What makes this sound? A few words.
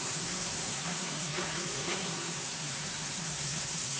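insect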